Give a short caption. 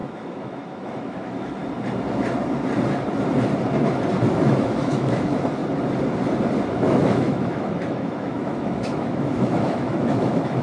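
Osaka Metro 10A series train with Hitachi IGBT-VVVF traction, heard from inside the car as it runs between stations.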